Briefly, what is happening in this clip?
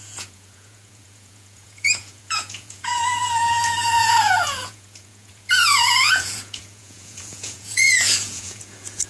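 Wet Pomeranian puppy whining.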